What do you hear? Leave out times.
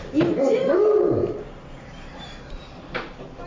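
Basset hound baying.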